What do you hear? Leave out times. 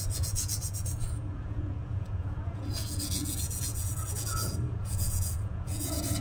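A Honda scooter's rear CVT pulley assembly being twisted and rubbed by hand against its metal parts, making a rasping metal scrape that comes and goes in stretches.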